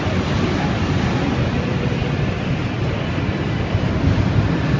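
Steady low rumbling din in a large indoor amusement park hall.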